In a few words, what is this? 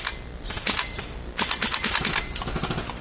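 airsoft gun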